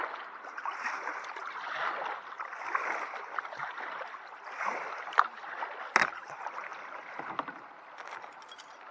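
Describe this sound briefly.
Kayak paddle strokes in calm water.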